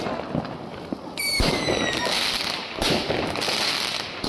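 Fireworks going off: several sharp bangs with crackling between them, and a high whistling firework, falling slightly in pitch, for about half a second a little over a second in.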